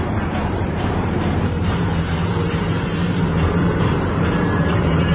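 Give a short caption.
Heavy diesel asphalt distributor truck running steadily as it moves slowly along the road, its engine giving a constant low hum under a wide wash of noise.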